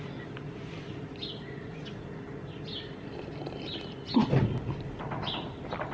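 A small bird chirps briefly every second or so. About four seconds in, a sip of coffee goes down the wrong way and a woman coughs and sputters for a couple of seconds.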